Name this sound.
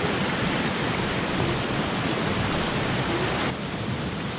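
stream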